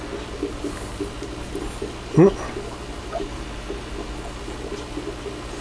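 Steady low background hum, broken once about two and a half seconds in by a man's short hummed 'mm'.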